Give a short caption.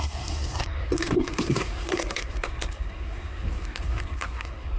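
A car tyre slowly crushing things on asphalt over a low steady rumble. First a can of white foam is squashed.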